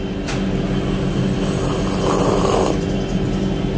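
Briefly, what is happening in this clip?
Steady low machine hum of room tone.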